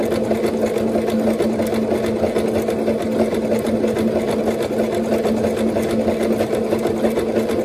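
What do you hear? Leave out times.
Singer Starlet 6680 sewing machine running steadily at speed, its motor hum and rapid needle strokes sewing an overlock stitch with an overcast presser foot.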